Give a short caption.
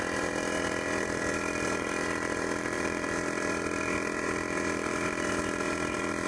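Portable single-piston car tyre air compressor running steadily, its motor and piston pumping air into a flat tyre through a hose on the valve.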